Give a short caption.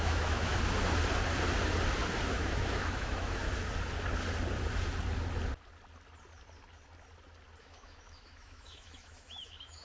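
A Chevrolet Tahoe driving through a deep meltwater puddle, loud with tyre and water noise and a low drone.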